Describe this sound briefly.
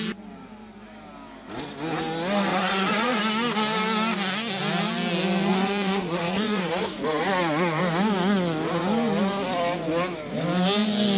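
Mini 65 motocross bikes' two-stroke engines revving hard, the pitch climbing and dropping constantly with the throttle.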